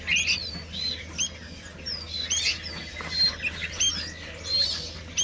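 Many caged small birds chirping: short, high chirps and whistled notes, several a second and overlapping, over a steady low hum.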